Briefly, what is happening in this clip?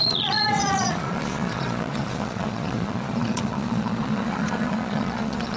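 Birds calling.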